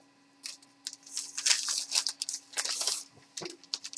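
Plastic wrap being torn and crinkled off a vinyl LP: a run of irregular crackling rips from about half a second in until just past three seconds.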